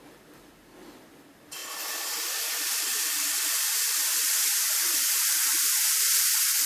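Steady hiss from the hot gas stovetop, starting abruptly about two seconds in and growing slightly louder.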